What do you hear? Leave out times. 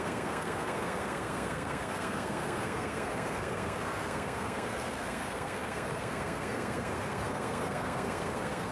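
Sea waves breaking and washing in among boulders on a rocky shore, water rushing and draining between the stones, the level gently swelling and easing as each wave comes in.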